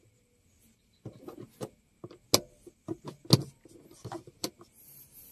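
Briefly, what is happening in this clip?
Sharp plastic clicks of a 1993 Toyota Crown's interior dome and map light switches being pressed on and off.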